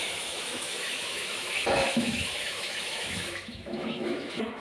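Running water, a steady hiss that stops about three and a half seconds in, with a sharp knock about two seconds in.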